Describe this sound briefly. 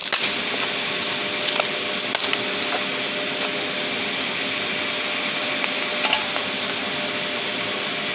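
Fire crackling in a steel fire pit: scattered sharp pops and snaps at irregular moments.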